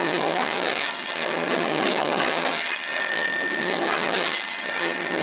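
Automatic rotary pouch bagging machine running, a steady loud mechanical noise.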